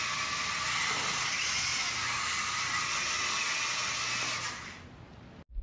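VEX EDR robot's small electric drive motors and wheels running as it drives through a PID-controlled turn: a steady hiss with a faint whine. It fades out about five seconds in.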